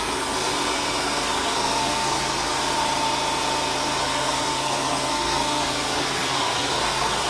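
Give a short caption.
Machinery running steadily.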